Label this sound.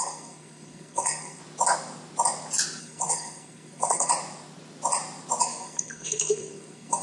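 computer mouse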